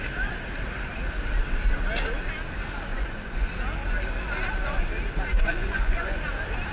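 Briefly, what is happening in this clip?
City street traffic at an intersection.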